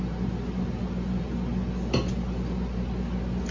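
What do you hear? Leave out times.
A drinking tumbler set down on a table.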